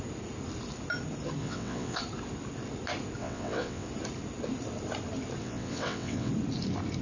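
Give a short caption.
Bare hand mixing rice with curry on a plate: soft, wet squishing of the food, with a handful of sharp clicks as the fingers and rings knock the plate.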